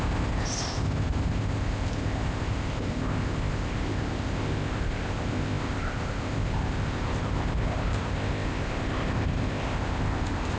Zaloggou, Corfu, Greece - Leonida Vlachou Square - Πλατεία Λεωνίδα Βλάχου
A flock of pigeons. In the background cars from the nearby street.